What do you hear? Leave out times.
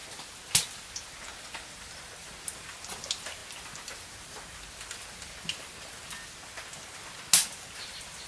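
Wooden chopsticks clicking and tapping against a metal frying pan as spring rolls are turned in hot oil, over a faint sizzle.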